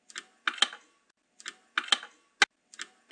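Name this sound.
clicking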